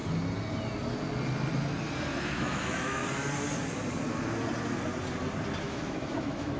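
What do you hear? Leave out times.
City street traffic with a steady low hum, as a tram moves along the street.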